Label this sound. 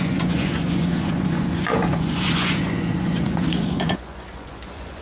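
hum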